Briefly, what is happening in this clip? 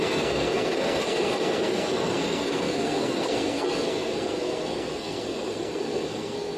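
JR West DEC700 diesel-electric railcar passing slowly. Its diesel engine runs, growing louder as the car comes close and fading as it draws away, with a few sharp clicks as the wheels cross rail joints.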